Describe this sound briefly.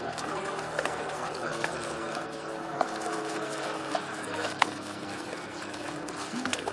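Small lake waves lapping and splashing against wooden jetty pilings and the shore, a steady patter of little splashes. Underneath, a faint low engine-like hum with a tone that slowly drops in pitch.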